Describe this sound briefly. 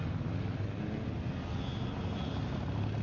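A stream of motorcycles passing one after another, their engines running in a steady low rumble, with horns honking.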